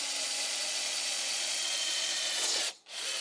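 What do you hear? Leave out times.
Power drill running on the wooden roof slabs.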